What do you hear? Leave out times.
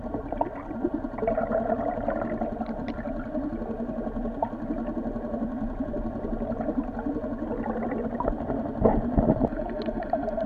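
Muffled rushing and gurgling of water picked up by a submerged camera, steady throughout, with occasional knocks.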